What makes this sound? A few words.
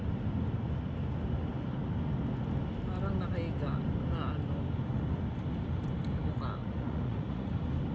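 car interior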